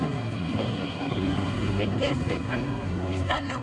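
A motor vehicle's engine running close by with a steady low hum that fades near the end, mixed with voices talking.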